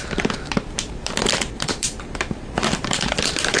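A sealed resealable popcorn bag crinkling and crackling in the hands, irregularly, as it is tugged at in an unsuccessful attempt to pull it open.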